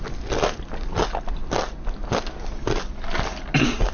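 Crisp tortilla chips being bitten and chewed close to the microphone: a crunch about every half second.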